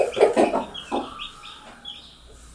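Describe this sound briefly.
Mother hens clucking in quick runs of short calls, the food call that tells their chicks feed is there.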